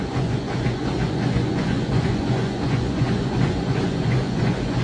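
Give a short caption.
Motorised treadmill running, a steady motor hum and belt hiss.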